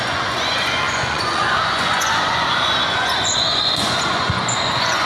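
Echoing volleyball-hall din of many courts: background voices, balls bouncing and scattered sneaker squeaks. About four and a half seconds in comes one sharp smack of a hand striking the ball as a player attacks at the net.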